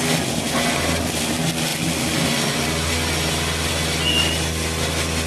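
Homemade grass cutter built from a 680-watt AC angle grinder, running steadily as it cuts through grass and weeds: a constant low motor hum under a dense hiss.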